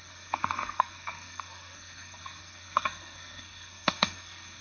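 Computer mouse clicks, over a faint low hum. There is a quick run of clicks about half a second in, single clicks near one and three seconds, and a double click near four seconds.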